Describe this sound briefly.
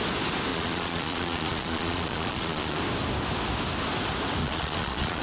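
Ocean surf breaking and washing up a beach, a steady rushing noise, with wind on the microphone.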